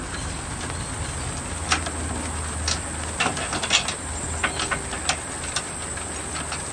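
Scattered metal clinks and clicks of trailer safety chains and rated D shackles being fastened at a tow hitch, over a steady high hiss.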